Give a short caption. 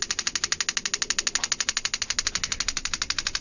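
TASER Pulse+ firing its probes with a sharp pop.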